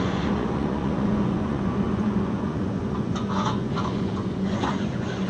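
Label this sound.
electric screwdriver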